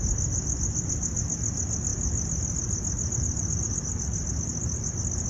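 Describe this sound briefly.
Crickets trilling: a steady, fast-pulsed high trill that never breaks.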